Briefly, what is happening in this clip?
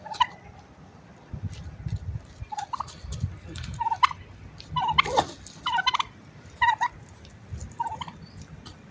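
Domestic turkeys calling as they feed.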